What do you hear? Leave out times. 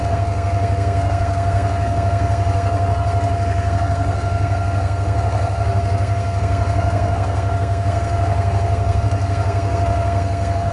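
A wooden abra water taxi's inboard diesel engine running steadily as the boat moves across the water. It is a continuous low, rapidly pulsing drone with a steady higher whine over it.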